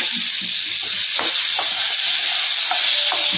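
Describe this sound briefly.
Oil sizzling steadily in a frying pan as tomatoes, onions and cubes of raw banana fry, with a wooden spatula stirring through them. The sizzle cuts out for a moment at a few points.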